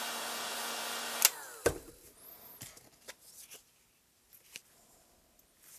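Milwaukee cordless heat gun blowing with a steady hum while shrinking heat-shrink tubing, switched off about a second in, its fan winding down with a falling whine. A knock follows, then faint handling clicks.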